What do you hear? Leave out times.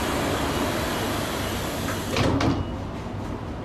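Sliding passenger doors of a Queensland Rail SMU 220 suburban train closing.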